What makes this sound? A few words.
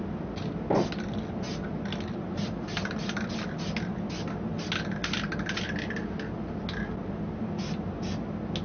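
spray can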